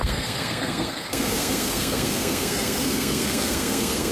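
Heavy storm noise: the rush of torrential rain driven by strong wind, with wind rumble on the microphone. About one and a half seconds in it cuts sharply to a steadier, fuller hiss of wind-driven rain.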